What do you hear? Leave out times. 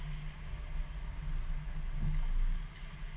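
Jeep engine running at low revs, a steady low drone that wavers in level, with a few scattered knocks.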